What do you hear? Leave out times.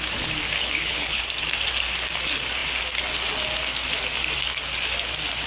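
Large pan of meat and vegetables sizzling steadily over the heat, a constant frying hiss with small scattered crackles.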